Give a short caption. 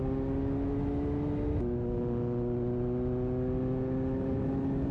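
Kawasaki Z900's inline-four engine accelerating under load.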